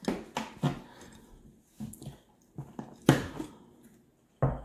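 A few short clinks and clicks of a fork against a glass plate, spaced out with quiet between. The loudest comes nearly three and a half seconds in, and a duller knock comes near the end.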